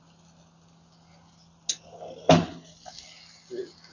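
Handheld sparklers fizzing with a faint high hiss. A sharp click comes a little under two seconds in, followed half a second later by a loud knock or bump.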